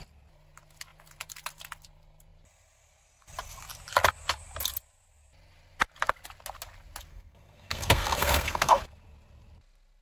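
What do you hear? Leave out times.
A car tyre rolling over and crushing coloured pencils and other brittle objects, one after another.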